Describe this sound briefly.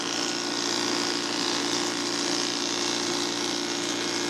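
Power-fed woodworking cutter, a planing or moulding machine with a roller feeder, running continuously as it machines thin wooden strips: a steady motor hum under the noise of cutting wood.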